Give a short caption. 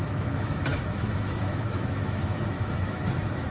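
Steady low rumble of kitchen background noise.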